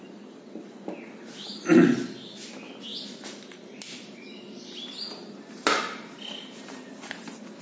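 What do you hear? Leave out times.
Short high chirps and squeaks.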